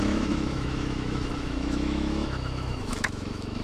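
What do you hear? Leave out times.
Enduro motorcycle engine running through a ride on a dirt trail, its revs rising and falling with the throttle, with wind and trail noise.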